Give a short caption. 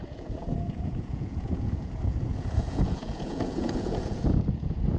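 A homemade electric go-kart driven by 36 V hoverboard hub motors rolling along: wind buffeting the microphone and the small tyres rumbling and rattling over rough paths, the noise rising and falling with the surface.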